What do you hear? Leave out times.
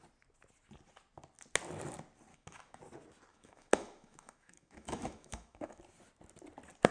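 A box cutter slicing and scraping through packing tape along the top seam of a cardboard box, with short tearing sounds and three sharp clicks or knocks against the cardboard.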